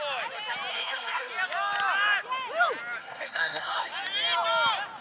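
Several voices calling and shouting on and around a soccer pitch, overlapping with no clear words, some of them high-pitched.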